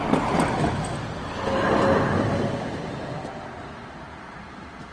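London Tramlink tram, a Bombardier CR4000, running past close by on ballasted track and pulling away, its wheels and running gear loudest at first with a sharp knock, then fading steadily. A short whine rises out of it about two seconds in.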